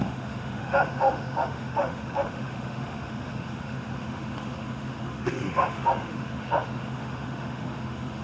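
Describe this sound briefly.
A dog barking in short runs of quick barks, four runs of about three to six barks each, over a steady low hum of an idling tow truck engine.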